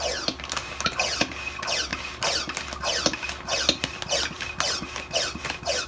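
Handheld plastic vacuum pump being worked in quick, repeated strokes on a vacuum storage bag's valve, each stroke giving a squeaky, slide-whistle-like rush of air as it sucks air out of the bag of blankets.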